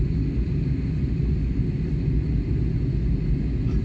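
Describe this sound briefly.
Steady low rumble of a jet airliner's cabin in flight, the engines and airflow heard from a window seat.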